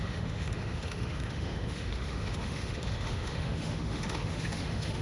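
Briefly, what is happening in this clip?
Steady wind rumble buffeting the microphone.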